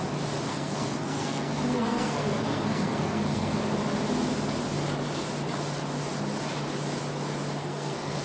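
A cloth wiping marker writing off a whiteboard: steady rubbing strokes across the board's surface.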